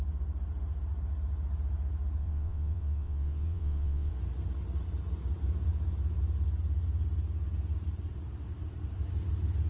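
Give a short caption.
Norfolk Southern GE ES44AC diesel-electric locomotive.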